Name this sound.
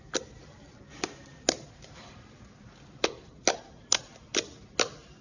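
slime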